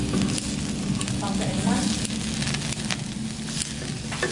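Pork belly sizzling on a hot griddle pan, with a few light clicks of metal tongs and scissors against the meat and pan.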